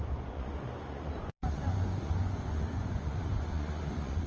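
Beach ambience: steady surf noise with wind buffeting the phone's microphone, and faint voices. The sound cuts out for an instant a little under one and a half seconds in.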